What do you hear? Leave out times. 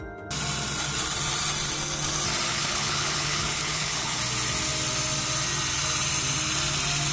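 Bench belt grinder grinding the edge of a steel plate.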